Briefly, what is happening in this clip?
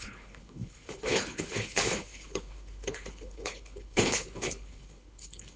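Scattered light taps and rustling of hands handling tissue paper and small tortoises on a wooden board.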